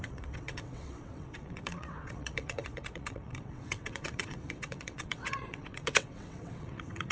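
Plastic keys of a Casio GR-12C desktop calculator being pressed in quick, irregular clicking taps, with one louder tap about five and a half seconds in.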